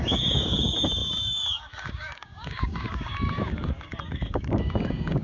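A whistle blown once in a long, steady, shrill note of about a second and a half, signalling the play dead. Shouting voices follow, over a low rumble of wind on the microphone.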